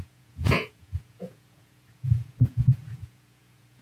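A few soft thumps and knocks of handling and movement at a church pulpit, with a brief rustle just under a second in and two sharper knocks a little after halfway, the loudest sounds here, over a faint steady hum.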